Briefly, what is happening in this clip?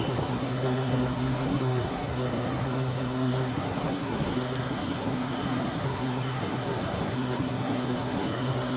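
Taiwan Railway EMU800 electric train humming steadily at close range, its roof air-conditioning and auxiliary equipment running, with no rise in pitch.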